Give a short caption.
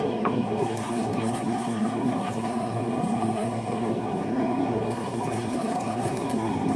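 A steady hum of several held tones.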